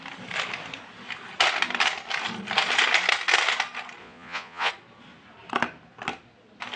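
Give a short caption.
Broken white slate pencils clattering and clinking against each other and a stainless steel plate as a hand stirs through them. After the main burst come a few separate sharp clicks.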